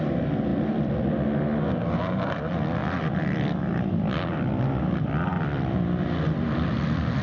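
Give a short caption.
Several racing quad ATV engines running hard together, their pitch rising and falling over and over as the riders rev, shift and back off.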